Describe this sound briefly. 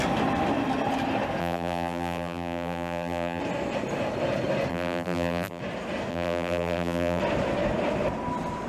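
Vintage electric trams running on street track: a steady rumble of steel wheels on rails, with faint whining tones over it. The sound changes abruptly a couple of times.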